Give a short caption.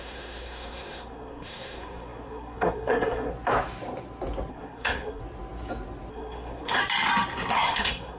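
Aerosol cooking spray hissing into a bundt pan in about seven bursts.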